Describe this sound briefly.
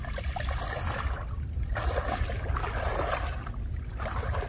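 A person wading through knee-deep muddy water: repeated sloshing splashes of the legs pushing through the water, roughly one per stride, over a steady low rumble.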